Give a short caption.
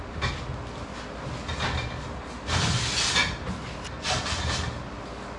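Steel parts being handled on a welded square-tube steel frame.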